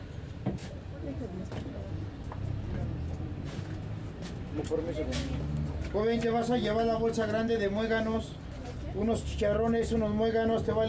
Bus leaving one of the most crowded bus stations in the city.